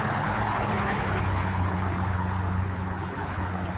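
Ferrari 458's V8 engine running at low revs as the car drives slowly past, a steady low engine note over tyre and road noise, loudest about one and a half seconds in.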